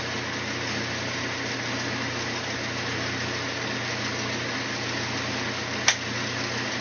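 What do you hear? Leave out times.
Metal lathe running at about 400–500 RPM while a 5/8-inch twist drill, fed by the carriage power feed, bores into aluminium.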